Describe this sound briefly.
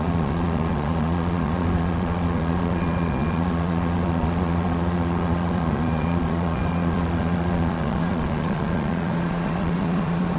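Steady machine hum with a strong low tone from the powered-up Okuma Spaceturn LB3000-EXMYC CNC lathe, with a few faint, short high beeps now and then.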